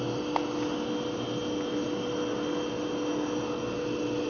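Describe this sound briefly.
A steady electrical hum made of two constant low tones over a faint hiss.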